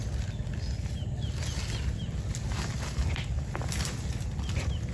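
Komodo dragon feeding on a goat carcass over stony ground: scattered clicks and crunches as it bites and pulls, with one sharp crack about three seconds in. A steady low rumble underlies it, with faint short bird chirps.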